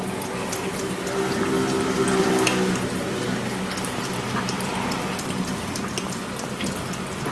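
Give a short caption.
Thin stream of tap water trickling into a sink, faint, with scattered irregular drips and small ticks as a cat laps from the stream.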